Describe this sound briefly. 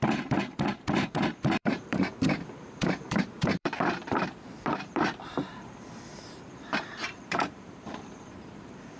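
Pestle pounding garlic and herbs in a stone mortar.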